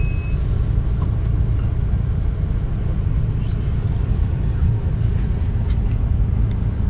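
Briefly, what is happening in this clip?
Low, steady rumble of the RV's engine and road noise heard from inside the cab while it moves slowly in city traffic.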